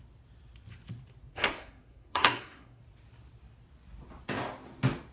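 A screwdriver bit set is packed away: four short clacks and knocks as the bit tray and its case are handled and closed. The loudest comes about two seconds in.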